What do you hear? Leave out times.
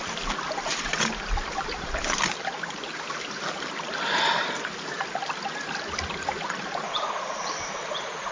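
Water trickling steadily.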